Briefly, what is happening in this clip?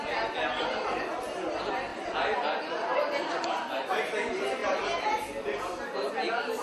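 A man talking continuously, with chatter from other people in the background.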